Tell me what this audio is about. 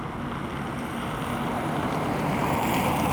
Soundscapes > Urban
voice 14-11-2025 5 car
Car, CarInTampere, vehicle